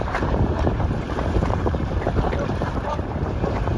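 Wind rumbling steadily on the microphone over the wash of choppy water.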